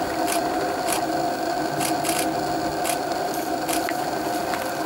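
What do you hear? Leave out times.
Camera shutter clicking.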